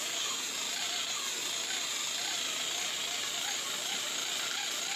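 Battery-powered facial spin brush running steadily, its small motor whirring as the brush head scrubs over the face. From about halfway through, the whir wavers in pitch about three times a second.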